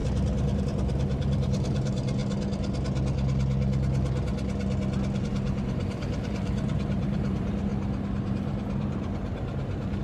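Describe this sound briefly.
A boat engine running steadily at an even speed, with a low, continuous throb.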